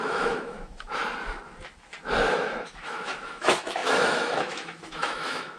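A person breathing hard in short, irregular breaths, with scraping and shuffling of clothes and hands against the rock as he slides down a cramped cave passage, and one sharp knock in the middle.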